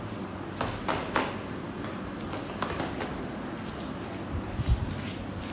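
Pitbull puppy's claws and paws tapping on a tiled floor as it walks: a few scattered light clicks over a steady background hiss.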